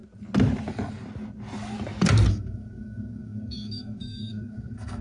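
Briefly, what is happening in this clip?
Bosch Serie 6 front-loading washing machine running a wash: a steady low hum from the turning drum, with three loud thuds and smaller knocks from the load tumbling.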